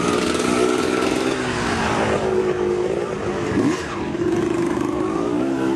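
A motorcycle engine running steadily, its pitch drifting slightly up and down.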